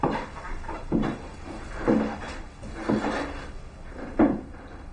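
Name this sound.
knocks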